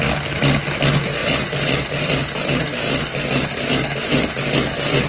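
Electric hand mixer running, its beaters whipping egg whites into meringue in a stainless steel bowl: a steady motor hum with a regular pulsing. It switches off near the end.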